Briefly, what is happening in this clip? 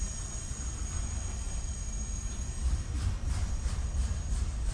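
Double-stack intermodal freight cars rolling past on the rails with a steady low rumble.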